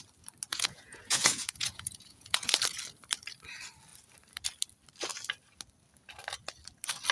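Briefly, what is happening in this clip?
Dry twigs and fallen leaves crackling and crunching at a small wood fire being started, in irregular sharp clicks and short rustling bursts.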